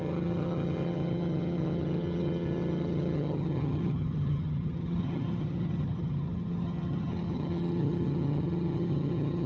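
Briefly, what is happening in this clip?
Honda Vario 110 carburetted scooter's single-cylinder engine breathing through an AHM standard racing exhaust while being ridden.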